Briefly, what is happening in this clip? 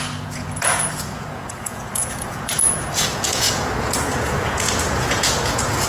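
DeWalt 20V cordless impact driver with a 9/16 socket spinning out the bolts that hold a pool pump's seal plate.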